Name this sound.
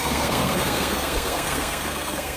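sea waves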